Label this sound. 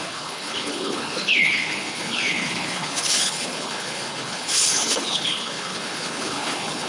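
animal calls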